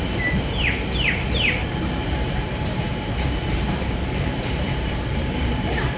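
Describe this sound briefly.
Outdoor garden ambience.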